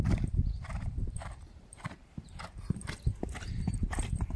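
Hoofbeats of a horse cantering on a sand arena: a run of dull, regular footfalls that fade around two seconds in and then grow louder again.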